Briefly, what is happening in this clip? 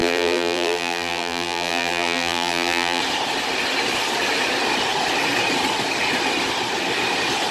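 Small birds chirping.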